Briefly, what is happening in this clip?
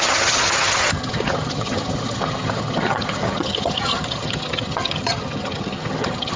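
Food sizzling loudly on a hot cast-iron griddle over a gas burner.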